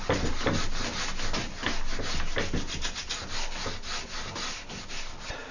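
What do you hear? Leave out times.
Hand sanding the bare wooden frame of an old chair, a dry scratchy rubbing in many quick back-and-forth strokes that takes off the old varnish and splintered surface.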